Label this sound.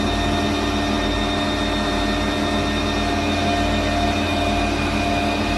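machinery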